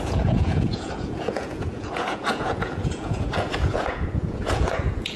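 A thump as the camera is set down on a desk, then irregular scrapes, knocks and clicks of a package being handled and opened close to the microphone.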